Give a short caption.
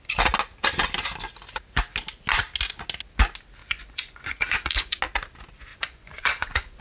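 Hard plastic toy fire-truck building pieces clicking and knocking as they are handled and snapped together: a run of sharp, irregular clicks.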